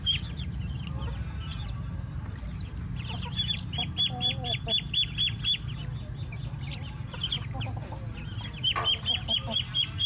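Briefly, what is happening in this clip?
Muscovy ducklings peeping.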